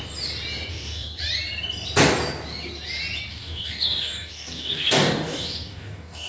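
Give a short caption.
Many Yorkshire canaries chirping without pause.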